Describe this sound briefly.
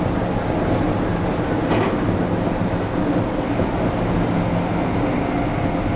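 JR 221 series electric train running, heard from inside the front car: steady rolling noise with a motor hum.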